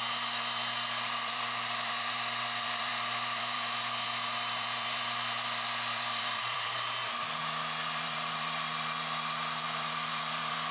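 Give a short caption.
DeWalt heat gun running steadily, blowing hot air to shrink heat-shrink tubing on a wiring harness.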